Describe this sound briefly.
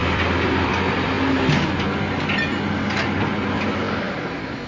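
Doosan crawler excavator's diesel engine running, with several sharp knocks as the machine moves over rocky mud.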